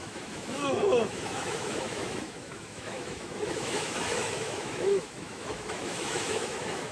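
Wind buffeting the microphone over the steady wash of the sea around a fishing boat, with a short voiced exclamation about half a second in.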